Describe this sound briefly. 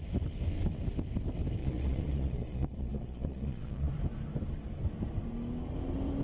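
Nissan GT-R's twin-turbo V6 heard from inside the cabin under hard track driving, its pitch rising several times as it pulls through the gears and breaking off at each shift, over steady road and wind noise.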